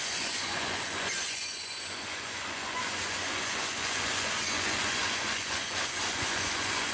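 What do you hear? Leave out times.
Florida East Coast Railway freight train of steel hopper cars rolling past at close range: a steady rumble and rush of wheels on rail, with thin high-pitched wheel squeal over it and a few brief lulls between cars.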